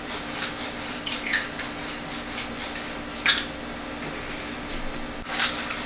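Eggs being cracked one after another into a frying pan: short sharp cracks of eggshell and small soft squishes as the eggs go in, the loudest cracks about five seconds in, over a steady low hum.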